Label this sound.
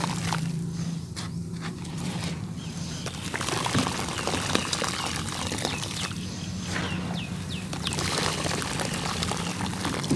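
bubbling water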